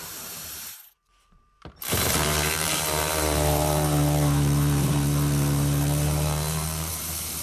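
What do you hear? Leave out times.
Cordless power ratchet spinning 10 mm bolts out of a car's bumper: a short faint run.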